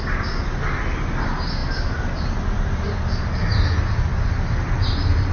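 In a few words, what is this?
bird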